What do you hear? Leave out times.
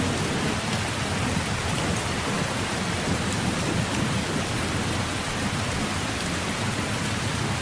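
Thunderstorm: steady heavy rain with low rolling thunder.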